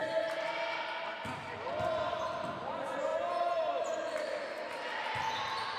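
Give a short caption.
Women's basketball game in a sports hall: a ball bouncing on the court while players shout and call to each other, the sound echoing in the hall.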